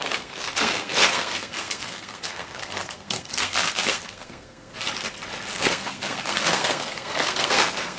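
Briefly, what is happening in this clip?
Plastic packaging crinkling and rustling almost without pause as it is handled and pulled open.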